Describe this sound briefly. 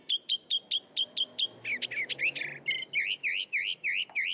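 Northern mockingbird singing a long run of varied phrases, each a quick series of repeated notes.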